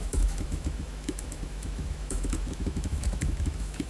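Typing on a computer keyboard: a quick, uneven run of keystroke clicks.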